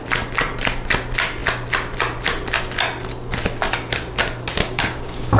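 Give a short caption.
A deck of tarot cards being shuffled by hand.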